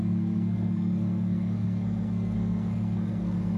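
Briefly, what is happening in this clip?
Engine of heavy mining machinery running steadily at a low, even pitch.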